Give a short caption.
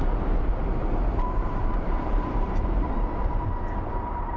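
Twin-engine jet airliner landing and rolling out on the runway.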